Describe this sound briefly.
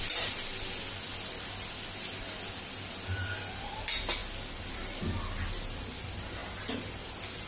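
Chopped onions frying in hot oil with mustard and cumin seeds.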